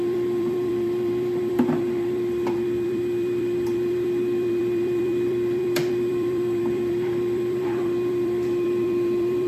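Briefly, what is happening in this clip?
A steady low hum with a few light knocks and clicks.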